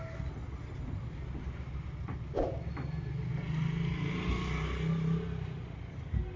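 Road traffic: a steady low rumble of motor vehicles, swelling as a vehicle passes about three and a half to five seconds in. A single sharp knock comes nearly two and a half seconds in.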